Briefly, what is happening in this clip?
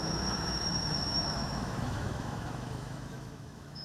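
Street traffic: a van drives past close by.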